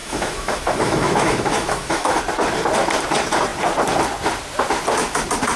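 Paintball fire: irregular sharp pops and cracks, some single and some several in quick succession near the end.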